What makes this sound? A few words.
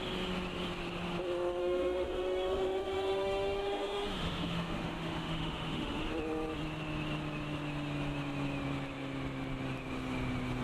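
motorcycle engine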